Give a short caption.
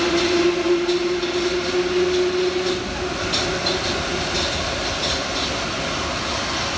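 Paris Métro MP73 rubber-tyred train running.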